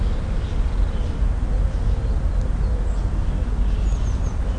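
Outdoor park ambience: a steady low rumble with faint bird chirps, including a quick run of three high chirps about four seconds in.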